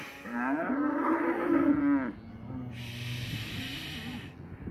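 A cow mooing once, one long call of about two seconds, followed about three seconds in by a breathy hiss lasting a second or so.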